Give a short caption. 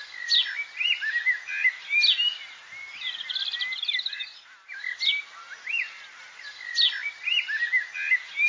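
Birdsong ambience: many small birds chirping and twittering in quick high calls.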